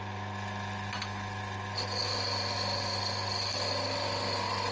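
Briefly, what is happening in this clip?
Small lathe running with a steady hum while a hand-held cutting tool turns a small wooden ball-ended spike.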